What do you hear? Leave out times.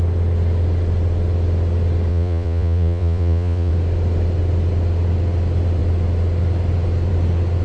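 Piper PA-28 Archer 180's four-cylinder Lycoming engine and propeller droning steadily in cruise flight: an even, low hum that does not change.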